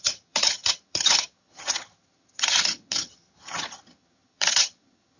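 Small metal charms clinking and jingling in short, irregular bursts as a hand rummages through them in a fabric pouch.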